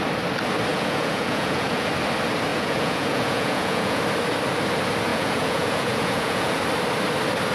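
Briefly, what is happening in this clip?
Rushing whitewater of a mountain river pouring over rapids and falls through a rock gorge: a steady, unbroken rush of water.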